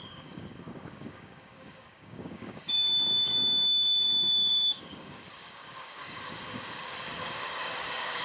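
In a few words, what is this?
train whistle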